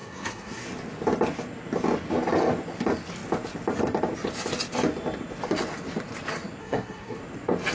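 A silicone spatula stirring thick caramel sauce in a metal pot, with irregular scrapes and soft knocks against the pot starting about a second in.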